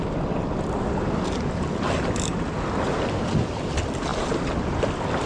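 Wind blowing over the microphone and choppy sea water washing around a small outrigger fishing boat, with a low hum underneath. A short knock comes about three and a half seconds in.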